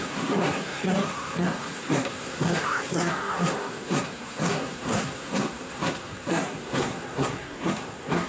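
Steam locomotive exhaust beating out slow, even chuffs, about two a second, with steam hissing, as the train gets under way.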